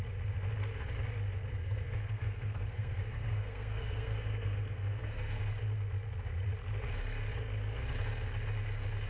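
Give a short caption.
Kawasaki 650SX stand-up jet ski's two-stroke twin engine running steadily at low speed, with a strong low rumble.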